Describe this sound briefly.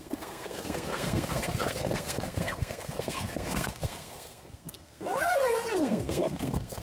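A zipper pulled in long strokes, three of them clear, its pitch rising or falling as the pull speeds up or slows, with rustling handling noise in between.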